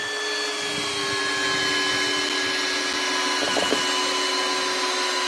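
Two 12V cordless drill-drivers, a Makita and a HILTI, running together in low gear (speed 1) while driving long screws into a log. Their steady motor and gearbox whine sags slightly in pitch as the load builds, with a short crackle about four seconds in.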